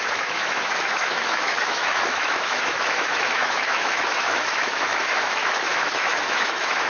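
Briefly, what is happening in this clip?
Large audience applauding, a dense, even clapping that holds at a steady level throughout.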